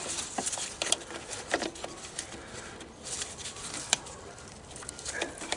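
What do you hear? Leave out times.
Needle-nose pliers working a plastic quick-connect fuel hose fitting on a diesel fuel filter to release it: scattered clicks and scrapes of metal on plastic.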